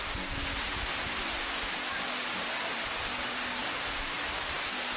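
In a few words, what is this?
waterfall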